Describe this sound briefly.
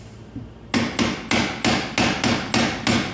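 A hammer striking down on the top of the shaft and gear stack of a sequential gearbox.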